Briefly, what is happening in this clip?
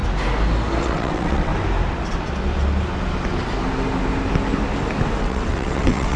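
Road traffic on a city arterial road: cars and other motor vehicles passing steadily with a heavy low rumble.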